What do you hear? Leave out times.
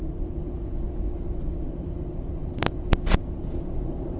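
Airbus A320 cabin noise from a window seat over the wing while taxiing: a steady low engine rumble with a steady hum.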